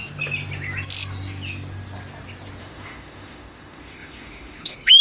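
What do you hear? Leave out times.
Caged orange-banded thrush (punglor, anis cendana) singing vigorously.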